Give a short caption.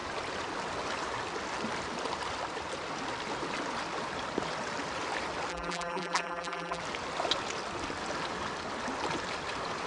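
Fast-flowing stream rushing steadily, with a few short sharp knocks and splashes from hands working chopped leeks in a metal basin held in the water.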